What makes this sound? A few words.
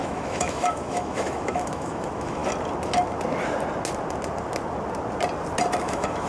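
frying pan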